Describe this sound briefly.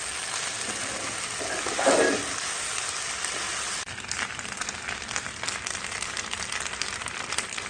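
Penne in red sauce sizzling in a pan on a wood-fired chulha as it is stirred with a wooden spatula.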